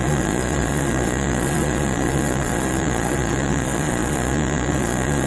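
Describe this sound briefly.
Steady mechanical hum of running aquarium equipment: a constant low drone with a few fixed tones over an even hiss, unchanging throughout.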